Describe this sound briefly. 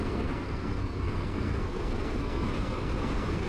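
Heavy, steady wind rush on the microphone over an Aprilia Tuareg 660's parallel-twin engine running at an even cruising speed.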